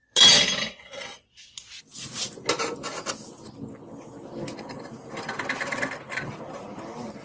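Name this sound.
metal clatter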